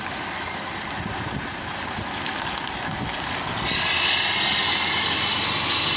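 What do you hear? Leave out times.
Detroit Diesel Series 60 14.0-litre straight-six turbo diesel of a 2007 Sterling L9500 semi truck idling, with a high whine that wavers in pitch.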